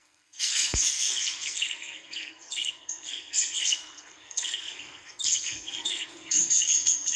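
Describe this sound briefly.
Budgerigar chatter: fast, continuous chirping, warbling and squawks.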